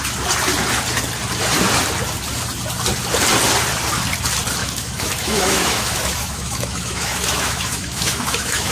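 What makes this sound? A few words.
sea waves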